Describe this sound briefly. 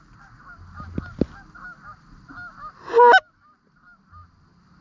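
Goose honking.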